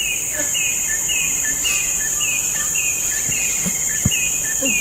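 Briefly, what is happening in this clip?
Tropical rainforest insect chorus.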